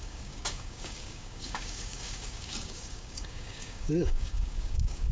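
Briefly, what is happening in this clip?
Small clicks and taps of a flathead screwdriver working the little screws of a Citroen 2CV's points (contact-breaker) box on a workbench.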